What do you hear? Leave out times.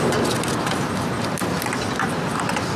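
Scattered small clicks and ticks of hands wrapping vinyl electrical tape around a spliced wiring harness.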